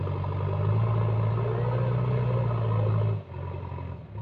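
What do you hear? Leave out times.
JCB backhoe loader's diesel engine working under load.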